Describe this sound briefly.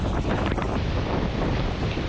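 Wind buffeting the microphone over breaking surf and rushing whitewater, a loud steady rumble.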